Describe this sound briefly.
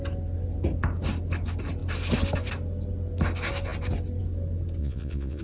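Pastel stick scratching across paper in several short bursts of quick strokes, laying darker colour onto painted bricks, over a steady low hum.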